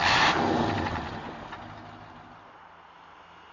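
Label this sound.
car exhaust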